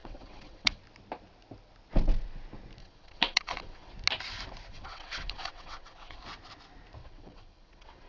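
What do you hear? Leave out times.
Scattered clicks, knocks and rustling from a handheld camera being moved about in a small caravan interior.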